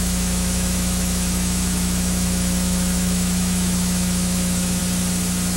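Steady hiss with a constant low electrical hum and nothing else: the noise of the recording or transfer chain under a soundless home movie.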